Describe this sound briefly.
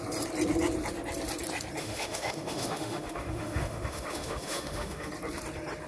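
Rottweilers panting close by while walking, with soft irregular steps on grass.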